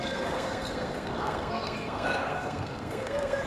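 Indistinct voices and general bustle of a busy competition hall, with a few light thuds of footsteps.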